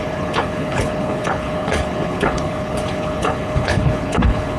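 Hydraulic floor jack being pumped under load, lifting a truck body off its frame: a regular click or clunk at each handle stroke, about two a second, the loudest near the end.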